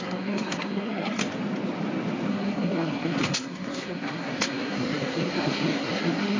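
San Francisco cable car running along its track: a steady rattling rumble broken by scattered sharp clicks and clanks.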